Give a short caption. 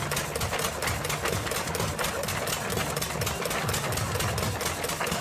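Small vintage stationary engines running, each driving a reciprocating drag saw back and forth through a large log, making a rapid, even clatter.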